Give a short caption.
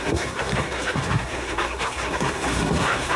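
Several small dogs play-wrestling: panting and snuffling, with scuffling and soft thumps of paws and bodies on the dog beds.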